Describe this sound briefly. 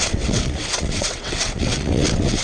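Running footsteps through woodland brush, heard close up from a helmet-mounted camera, with gear jostling on each stride.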